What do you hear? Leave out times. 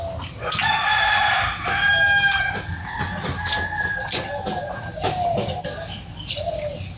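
A rooster crowing.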